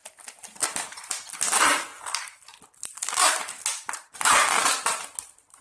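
Adhesive tape pulled off the roll and wrapped around a plastic water bottle packed with broken glass, in four noisy pulls, with the plastic bottle crinkling as it is handled.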